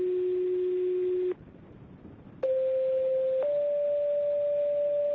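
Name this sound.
siren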